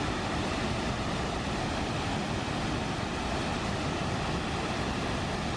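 Large waterfall on the Brule River pouring down into a rocky gorge: a steady, loud rush of falling water.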